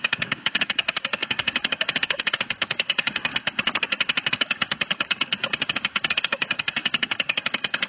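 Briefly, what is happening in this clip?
Toy film projector mechanism clattering with rapid, even clicks as the film runs.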